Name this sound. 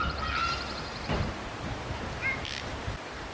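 bird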